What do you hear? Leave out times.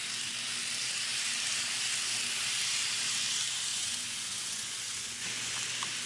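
N gauge model trains running on the track: a steady hiss-like rush of small wheels rolling on the rails, with a low steady hum beneath.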